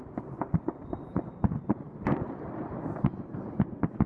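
Aerial fireworks bursting: a rapid, irregular string of sharp reports and crackles, several a second, with one louder bang about two seconds in followed by a rolling echo.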